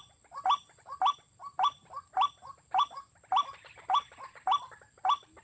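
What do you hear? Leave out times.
Waterhen calls.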